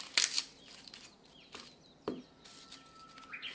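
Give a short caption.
Dry, papery garlic skins crinkling and tearing as cloves are pulled from the bulb and peeled by hand. Later, a kitchen knife taps and scrapes against a wooden cutting board in quick irregular clicks as the cloves are trimmed and peeled.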